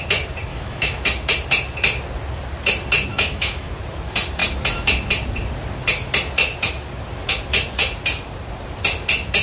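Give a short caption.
Blacksmith's hand hammer striking hot steel in a spring fuller on an anvil, in quick runs of three to five blows with short pauses, each blow ringing.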